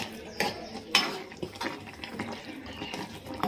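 Wooden spatula stirring and scraping thick, wet tomato curry in a kadai: a series of short, irregular scrapes, the loudest about a second in.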